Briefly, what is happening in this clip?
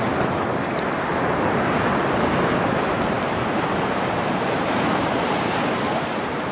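Sea surf washing up a sandy beach in a steady rush.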